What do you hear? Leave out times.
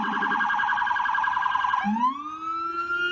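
NYPD police car's siren.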